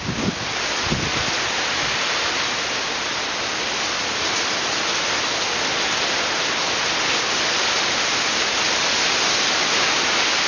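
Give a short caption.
Heavy rain and strong wind from a hurricane feeder band, a loud steady hiss.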